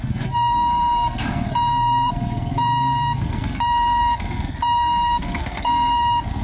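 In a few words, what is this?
level crossing buzzer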